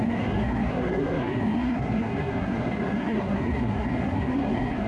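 Steady whirring hum of an N700-series Shinkansen standing at the platform with its on-board equipment running, a constant low tone under it.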